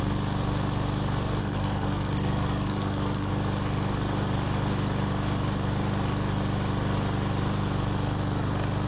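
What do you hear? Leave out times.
Briggs & Stratton 450E overhead-valve lawn mower engine being pull-started: a few short bursts of cranking.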